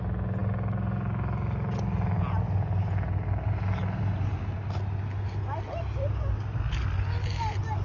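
A motor vehicle engine running steadily, a low hum that holds an even pitch, with brief bits of children's voices over it.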